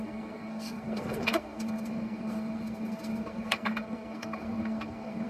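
Scattered clicks and knocks of the metal scooter frame being handled and repositioned, a few about half a second in and a cluster about three and a half seconds in, over a steady low hum.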